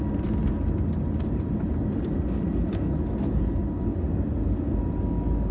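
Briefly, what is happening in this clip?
Airbus A320neo's Pratt & Whitney geared turbofan engines at takeoff thrust, heard inside the cabin: a loud, steady rumble with a steady hum and a higher whine over it.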